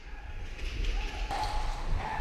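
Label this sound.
airsoft rifle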